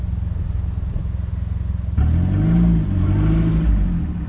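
Mitsubishi Triton ute's engine running steadily. About two seconds in it gets louder, the revs rising and falling as the ute tries to drive through slippery mud.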